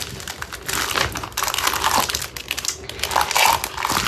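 Clear plastic packaging crinkling as hands handle and smooth a bagged pack of sticker sheets, a run of irregular crackles.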